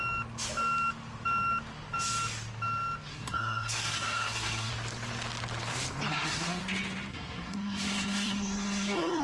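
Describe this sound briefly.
Rear-loader garbage truck's diesel engine running at a steady raised speed.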